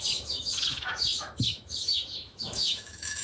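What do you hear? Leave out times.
Small songbirds chirping busily, many quick, high calls overlapping without a break, with a few light knocks here and there.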